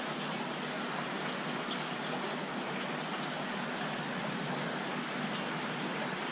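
Steady hiss of running, bubbling water from a large aquarium's water circulation.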